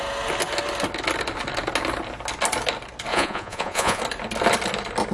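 Ice cubes clinking against a drinking glass as a clear straw stirs iced coffee, a quick, irregular run of small clinks.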